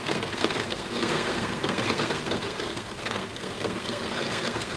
Soundscapes > Nature
Raindrops hitting a window with steady intensity, creating a close and detailed sound.
ambience, drops, hitting, rain, storm, weather, wet, window